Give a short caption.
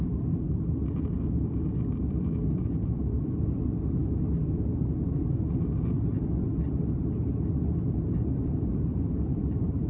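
Steady cabin noise inside an Airbus A330 airliner: an even, unbroken low rumble of engines and airflow, with a few faint clicks and rattles here and there.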